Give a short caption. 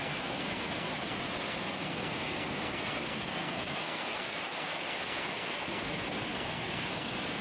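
Floodwater pouring over the crest of a concrete dam weir and splashing into the water below.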